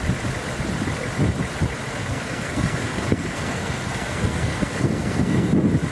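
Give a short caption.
Gusty wind buffeting the microphone, mixed with a fast river's rushing water and the engine of a Lada Niva as the car wades out into the current.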